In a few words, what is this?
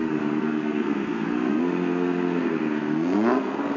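motorcycle engine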